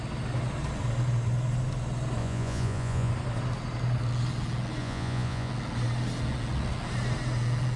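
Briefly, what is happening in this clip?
Mercury 150 outboard motor running steadily at trolling speed, a constant low drone, with the rushing hiss of the wake churning behind the boat.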